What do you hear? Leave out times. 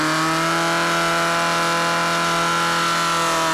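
Portable fire-pump engine running flat out at high revs under load, pumping water to the nozzles.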